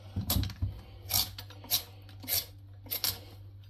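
Hand peeler scraping the hard rind off a butternut squash in about six short strokes, roughly one every half second.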